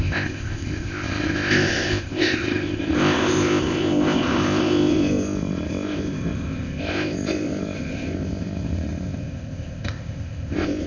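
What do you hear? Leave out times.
Dirt bike engine revving up and down while riding an off-road trail, with knocks and rattles from the bike over rough ground.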